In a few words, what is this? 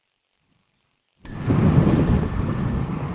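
outdoor ambience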